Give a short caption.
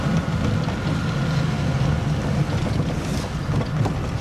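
Vehicle engine and tyre noise heard from inside the cab while driving on an unpaved mountain road: a steady low drone.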